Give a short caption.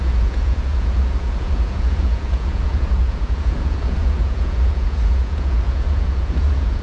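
Steady low rumble of wind buffeting an action camera's microphone during a bike ride, with a fainter hiss above it.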